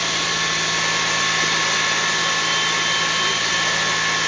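An engine in the fire service's equipment running steadily at constant speed, with a steady whine above the engine noise.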